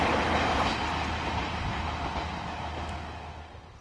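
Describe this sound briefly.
Kanto Railway diesel railcar passing: a low, steady hum builds as it approaches.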